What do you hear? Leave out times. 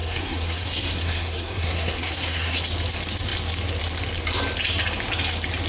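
Potato-stuffed green chillies sizzling and crackling in hot oil in a kadhai, with the scrape and clink of a utensil turning them. A steady low hum runs underneath.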